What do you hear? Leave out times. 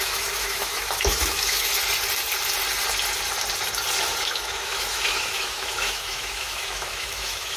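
Rabbit pieces sizzling in very hot olive oil as they are laid into the pot one by one.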